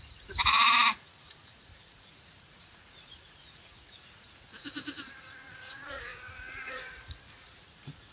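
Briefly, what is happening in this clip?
Small livestock bleating.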